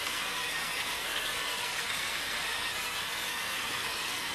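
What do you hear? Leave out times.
Band sawmill running steadily as it saws a large mahogany log into planks: an even, unbroken machine noise with a few constant tones.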